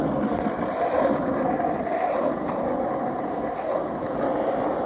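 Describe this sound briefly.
Skateboard wheels rolling on asphalt.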